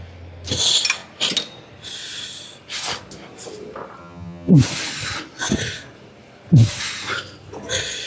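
A man's hard, forced breathing through the reps of a heavy lifting set: quick sharp breaths, with two louder short grunts falling in pitch, about four and a half and six and a half seconds in, as the effort builds.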